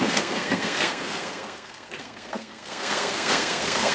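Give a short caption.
Foil balloon crinkling and rustling as it is pressed and squashed under a baby's hands and body.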